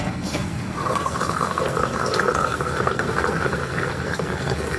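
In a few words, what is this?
teapot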